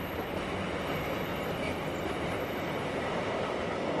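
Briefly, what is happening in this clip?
Container freight train's wagons rolling past close by: a steady, loud noise of steel wheels running on the rails.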